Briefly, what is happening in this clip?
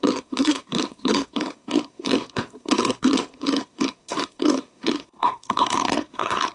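Close-miked chewing of dry clay chunks.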